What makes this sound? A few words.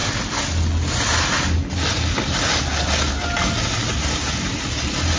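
hiss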